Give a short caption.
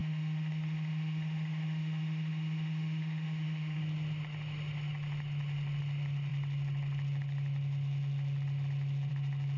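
Motorcycle engine cruising on the open road.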